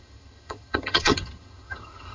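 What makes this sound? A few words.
clicks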